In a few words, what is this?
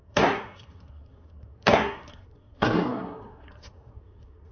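bang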